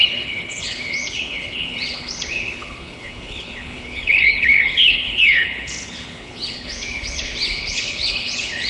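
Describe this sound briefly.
Small birds chirping and twittering in bursts.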